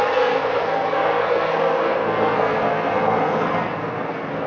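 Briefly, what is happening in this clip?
NASCAR stock-car V8s running laps: a steady engine drone with a series of pass-bys.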